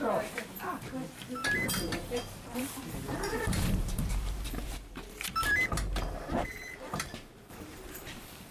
Schalterdurchgang in die Seilbahn nach der Lauchernalp
Schalterdurchgang in die Seilbahn, nur noch Wenige fahren auf die Alp, die Wintergäste sind verschwunden, im Sommer ist Ruhe und Gemuhe. Wanderer und ein Kletterer sind unterwegs